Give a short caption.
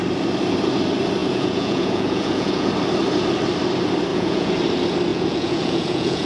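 Diesel engines of CAT 637 twin-engine push-pull scrapers running steadily under load.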